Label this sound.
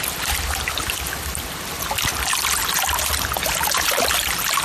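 ship wake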